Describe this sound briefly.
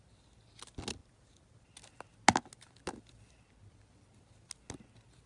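Snap-off utility knife blade slicing through bars of soap.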